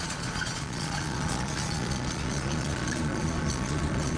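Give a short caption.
Kubota B2261 compact tractor's 26 hp three-cylinder diesel running steadily as it pulls a chain harrow and sand-filled roller across grass, with the harrow's chains rattling and scraping over the turf.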